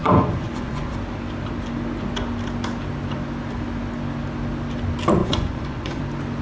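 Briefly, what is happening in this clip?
Plywood wall shelf being handled and pressed into place against the wall.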